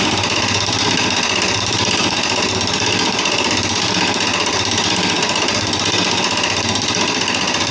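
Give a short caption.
Hand-cranked laboratory centrifuge being turned, its gear train running with a dense, rapid clicking as the test-tube head spins to settle a precipitate.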